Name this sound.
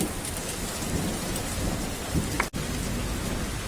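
rain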